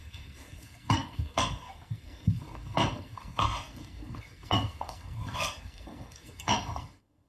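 Cutlery and plates clinking as people eat at a table: a string of sharp clinks and knocks, some ringing briefly, that cuts off suddenly near the end.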